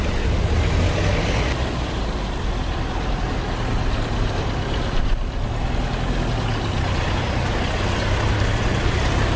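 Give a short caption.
Heavy road vehicle running steadily, its engine rumbling low under broad road noise.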